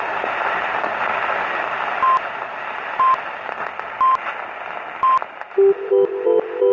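Old-film countdown leader effect: a steady crackling hiss with scattered clicks, and a short beep once a second, four in all. About five and a half seconds in, a quick staccato tune starts, about three notes a second.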